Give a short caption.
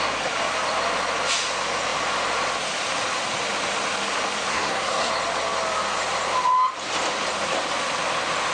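Large wheel loader's diesel engine running under load, with a wandering hydraulic whine, as it lifts a full bucket of coal.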